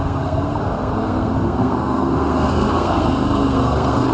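Engine of an off-road vehicle running steadily, growing a little louder toward the end.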